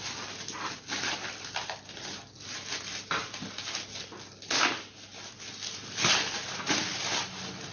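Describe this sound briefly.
Shiny plastic gift wrapping crinkling and rustling irregularly as it is pulled open and off a boxed toy by hand, with louder crackles now and then.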